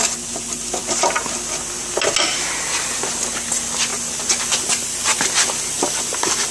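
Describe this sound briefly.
Scattered metallic clicks and clanks as a piston on its connecting rod is handled and guided up from below into a cylinder sleeve of a 1939 Farmall F-20 engine.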